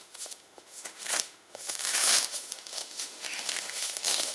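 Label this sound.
plastic wrap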